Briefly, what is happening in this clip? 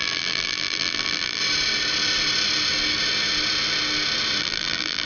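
REMS electric pipe bender's geared motor running under load as it bends an aluminium tube round its former.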